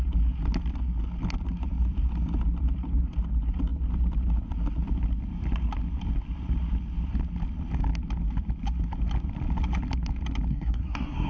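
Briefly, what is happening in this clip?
Mountain bike ridden fast over a rough dirt and leaf trail, heard from a camera mounted on the bike: a steady rumble of wind and tyres on the ground, with frequent clicks and knocks from the bike jolting over the surface.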